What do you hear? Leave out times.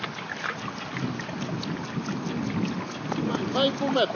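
Water lapping and sloshing around an inflatable pontoon boat, with scattered light knocks and some wind on the microphone.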